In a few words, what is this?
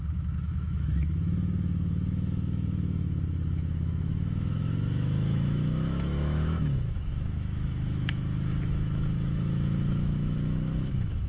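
motorcycle engine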